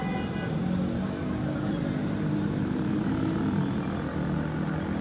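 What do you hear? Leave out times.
Heavy street traffic, mostly motorbikes and scooters with some cars: many small engines running together in a steady, loud drone.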